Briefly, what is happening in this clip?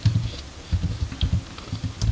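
Computer keyboard typing: irregular keystrokes coming in short runs.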